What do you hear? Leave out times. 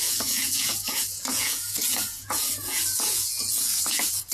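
Wooden spatula stirring and scraping dry glutinous rice around a metal wok as the grains are dry-roasted for khao khua. The strokes come as an uneven run of scraping and rattling, over a steady low hum.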